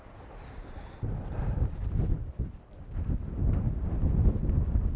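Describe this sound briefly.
Wind buffeting the microphone.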